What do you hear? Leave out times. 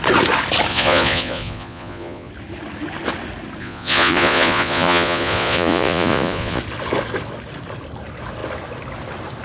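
Water splashing and sloshing as a dog wades and swims in shallow seawater.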